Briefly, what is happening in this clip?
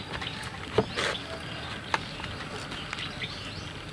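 Kitchen knife cutting into a raw head of cabbage on a wooden chopping board: a few separate sharp cracks and knocks as the blade goes through the leaves and meets the board.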